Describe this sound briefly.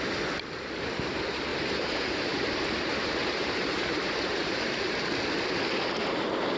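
Creek water rushing and splashing over rocks in shallow riffles, a steady wash of running water, with a few soft low knocks.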